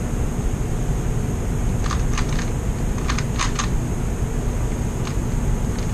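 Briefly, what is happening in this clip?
Plastic clicks of a 3x3 Rubik's cube as its layers are turned, coming in short bursts of a few quick clicks with pauses between.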